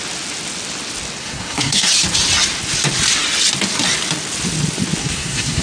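Maple sap boiling hard in steel pans on a wood-fired barrel stove, a steady rushing hiss. About two seconds in, a metal skimmer is worked through the foaming sap, with splashing, scraping and a few knocks against the pan.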